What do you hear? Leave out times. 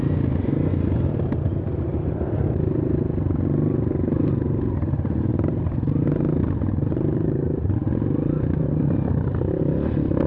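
Honda CRF 230 trail bike's single-cylinder four-stroke engine running at low, uneven revs while riding slowly over rough grass, heard from on the bike. Occasional short clicks and knocks from the bike jolting over the ground.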